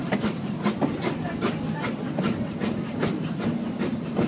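Steam train rolling along the track: sharp, irregular clicks and clacks from the wheels and cars, two or three a second, over a steady low rumble and a faint steam hiss.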